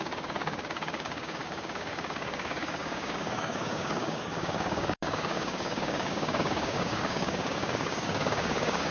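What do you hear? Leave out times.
MH-60 Seahawk helicopter hovering low overhead: a steady rush of rotor and turbine noise mixed with rotor-downwash wind on the microphone.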